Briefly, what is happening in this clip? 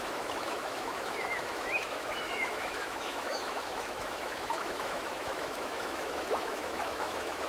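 A fast-flowing river running over rocks, a steady wash of rushing water. A few short, faint high chirps come through it now and then.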